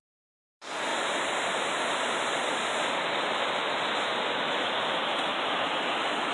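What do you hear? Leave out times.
Water rushing steadily down the concrete spillway of an overflowing dam, a dense continuous wash of white water.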